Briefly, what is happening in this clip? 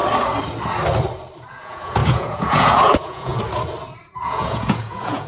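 A 3 lb beetleweight combat robot driving in short bursts across a hardwood floor.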